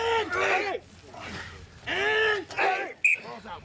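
Men shouting two long, drawn-out calls that rise and fall in pitch as a rugby pack drives on a scrum machine, with a very short, sharp whistle blip about three seconds in.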